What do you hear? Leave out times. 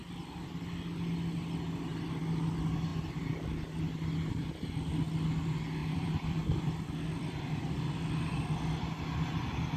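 Twin-engine jet airliner's engines running at low power as it taxis on the runway: a steady low hum and rumble.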